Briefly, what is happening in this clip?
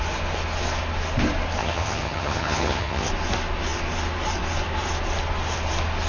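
Whiteboard eraser rubbing across a whiteboard in quick back-and-forth strokes, wiping off marker writing.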